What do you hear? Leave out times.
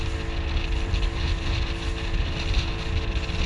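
Small motorboat's engine running steadily while underway, with water rushing past the hull and wind buffeting the microphone.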